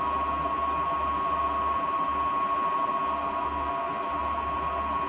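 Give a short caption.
Metal lathe running steadily while the cutting tool faces down a step on a large spinning metal disc, shedding long stringy chips.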